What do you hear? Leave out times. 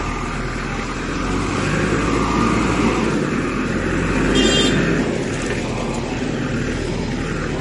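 Diesel engine of a JCB 3DX backhoe loader running.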